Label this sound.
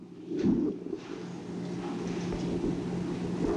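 noise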